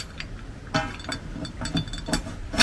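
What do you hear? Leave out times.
A ladder-rack sliding mount assembly clicking and rattling as it is pushed into and along a slotted steel strut channel: a few single sharp clicks.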